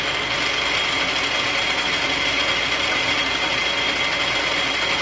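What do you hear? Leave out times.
Metal lathe turning a hard metal workpiece between centers, an insert tool taking a cut: a steady cutting hiss with a high whine.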